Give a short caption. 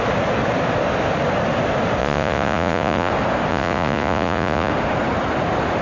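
Flood release pouring through the open gates of a concrete dam's spillway and crashing into the river below: a loud, steady rush of water.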